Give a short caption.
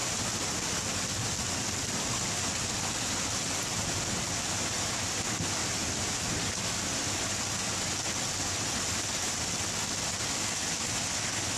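Steady rain pouring down in a thunderstorm, an even hiss.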